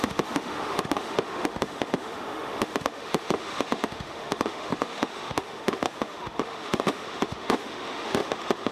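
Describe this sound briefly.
Fireworks display: aerial shells bursting with rapid, dense crackling and popping reports throughout.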